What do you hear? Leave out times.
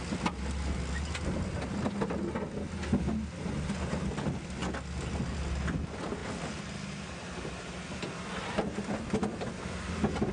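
Ford Bronco II engine running under load while the 4x4 crawls along a rough off-road trail.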